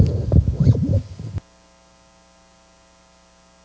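Handling noise from a handheld microphone: low bumps and rubbing for about a second and a half, loudest at the very start. The sound then cuts off abruptly to dead silence.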